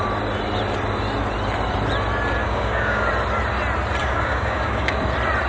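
Diesel locomotive engine running with a steady low throb, with birds calling in short chirps over it.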